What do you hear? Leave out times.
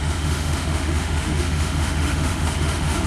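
WDM3A-type Alco diesel locomotive engine running with a steady low throb as it hauls a passenger train toward the listener. It grows steadily louder as the locomotive draws up close.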